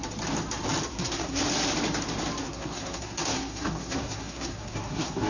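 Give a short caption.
A fishing boat's engine runs steadily under a dense wash of water spray and splashing along the hull. Scattered sharp knocks and slaps run through it, from poles and tuna hitting the deck.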